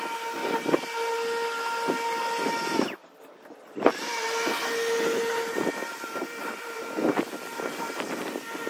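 Walk-behind lawn mower running steadily with a whine and scattered knocks. The sound drops out suddenly for under a second about three seconds in.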